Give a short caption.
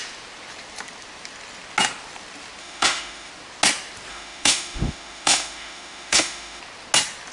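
Machete chopping into the base of a palm trunk.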